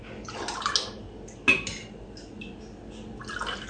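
Milky sharbat poured from a container into a tall glass over ice, in two soft splashy pours, with a sharp clink of ice or glass between them.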